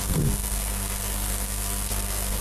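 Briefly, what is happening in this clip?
Steady electrical mains hum on the recording, a low buzz with a stack of overtones, broken by four short low thumps.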